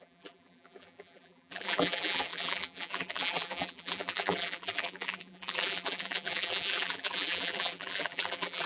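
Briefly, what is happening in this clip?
Plastic bags and tissue-paper packing crinkling and rustling as parts are handled and lifted out of a box.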